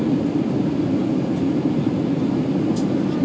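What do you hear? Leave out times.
Steady cabin noise inside an Airbus A320 airliner descending to land: engine and airflow sound heard through the fuselage beside the wing, an even low rumble with no changes.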